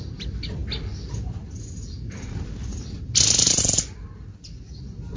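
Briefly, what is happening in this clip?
Caged songbird calling.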